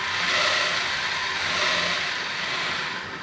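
Car engine revving hard, a steady rushing noise that swells twice.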